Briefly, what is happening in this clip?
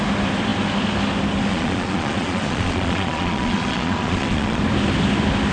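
John Deere S790i combine harvester running steadily while threshing wheat, a continuous deep engine hum with a faint whine above it, slowly growing a little louder.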